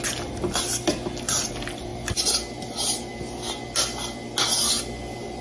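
A fork scraping and stirring through a thick shredded-chicken and cheese mixture in a bowl, then a spoon scooping portions out, with two sharp clicks a little past the middle. The utensil sounds stop about five seconds in.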